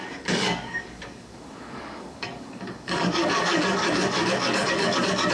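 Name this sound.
file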